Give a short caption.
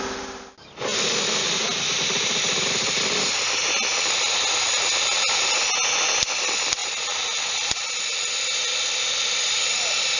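Abrasive blasting in a sandblast cabinet: a steady hiss from the blast nozzle over a steady hum.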